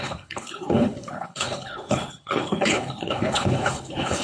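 Eating rice and dal by hand: soft wet squishing as fingers mix and squeeze the rice, with scattered small clicks of fingers against the plates.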